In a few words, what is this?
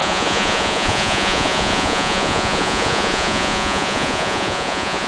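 ocean surf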